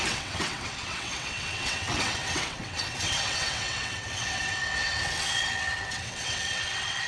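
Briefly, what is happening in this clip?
Loaded limestone hopper wagons of a 900 mm narrow-gauge train rolling past, the wheels squealing with high steady tones over clicking rail joints.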